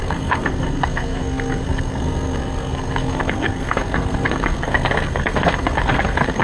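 Shoe footfalls and scuffs of athletes doing side-shuffling defensive slides on a rubberized running track. A few at first, then a quick patter of steps about four and a half seconds in, over a steady low background noise.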